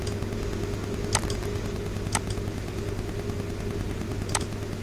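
Four short, sharp computer mouse clicks a second or two apart, over a steady low hum.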